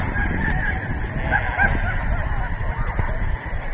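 Distant shouts from players on the pitch, a few short calls about one and a half seconds in, over a steady low rumble.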